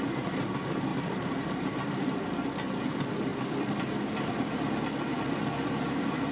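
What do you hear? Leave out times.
The engine of a motorized rail cart running steadily as the cart travels along the rails, an even drone with several held tones and no change in speed.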